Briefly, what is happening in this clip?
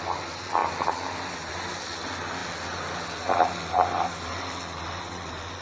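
Stihl pressure washer running with a steady motor-and-pump hum and the hiss of its water jet on the patio slabs.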